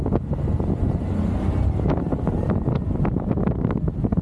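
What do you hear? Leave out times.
Wind buffeting the microphone over a loud, steady low rumble, with many short clicks and knocks scattered through it.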